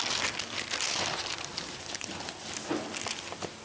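Thin Bible pages being leafed through, rustling faintly, with one louder page swish about a second in.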